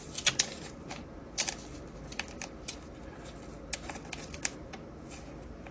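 Trading cards being handled on a tabletop: faint, scattered light clicks and taps as cards are picked up and set down, over a low room hum.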